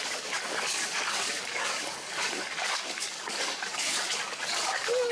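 Dry leaf litter rustling and crackling underfoot, with many small irregular crunches. A brief squeak at a steady pitch sounds near the end.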